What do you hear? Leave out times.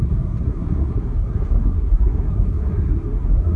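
Low, steady in-cabin rumble of a Renault Clio IV dCi 90, a 1.5-litre four-cylinder diesel, driving on city streets.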